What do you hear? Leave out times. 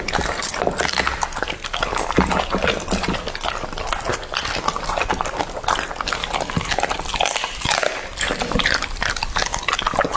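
A Rottweiler licks, smacks its lips and sniffs over a plate of raw chicken, with wet mouth clicks throughout.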